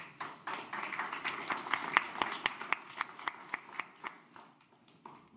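Audience applauding: a short round of clapping from a small crowd in a hall, with one or two louder clappers standing out, dying away about four seconds in.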